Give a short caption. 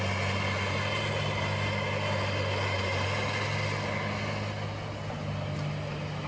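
Komatsu PC300 hydraulic excavator's diesel engine running with a steady drone.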